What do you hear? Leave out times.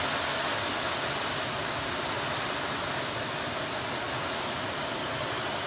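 Heavy monsoon rain pouring steadily onto banana leaves and vegetation: a loud, even hiss.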